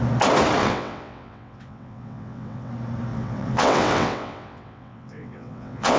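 Three semi-automatic handgun shots, about three seconds apart, each ringing off the concrete walls of an indoor range lane.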